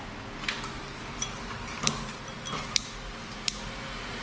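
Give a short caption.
Metal utensils (tongs, scissors and a ladle) clinking and scraping against ceramic bowls and a large aluminium soup pot, in scattered sharp clicks and taps, over a steady low rumble.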